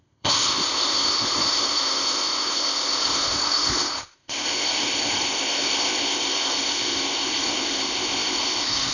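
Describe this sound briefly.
Cordless drill-driver driving wood screws through plywood into a timber frame.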